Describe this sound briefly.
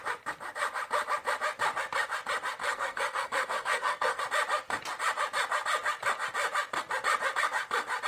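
A small handheld frame saw cutting through a thin wooden dowel in rapid, even back-and-forth strokes.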